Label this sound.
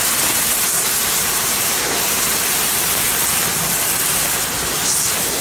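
pressure washer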